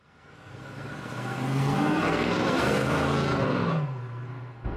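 A motor vehicle passing by. It swells out of silence, its engine pitch rising and then falling as it peaks about three seconds in, then fades. A deep low rumble starts near the end.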